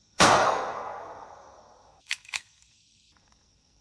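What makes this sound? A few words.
pistol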